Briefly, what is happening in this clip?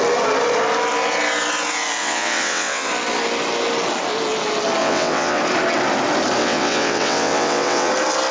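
Field of super late model stock cars racing on a short oval, their V8 engines running hard. The engine notes rise and fall in pitch again and again as the cars come past and go through the corners.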